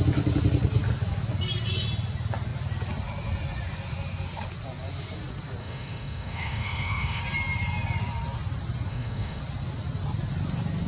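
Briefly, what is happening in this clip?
Steady high-pitched insect drone, with a motor vehicle's engine rumbling underneath.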